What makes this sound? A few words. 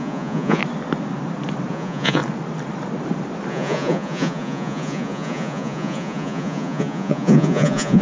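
stream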